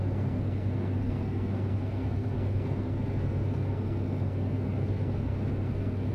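Combine harvester running steadily while harvesting corn: engine and threshing machinery giving a loud, even drone with a strong low hum, heard from inside the cab.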